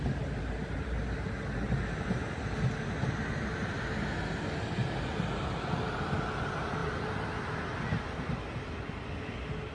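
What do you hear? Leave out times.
South Western Railway Desiro electric multiple unit passing slowly at close range.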